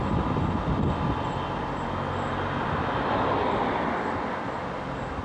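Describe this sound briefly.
Low rumble of a vehicle passing close to a moving bicycle, mixed with wind noise on the bike-mounted camera.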